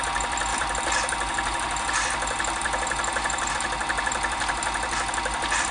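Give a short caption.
Janome Combi DX 502 sewing machine running steadily as it sews a stretch stitch through fabric.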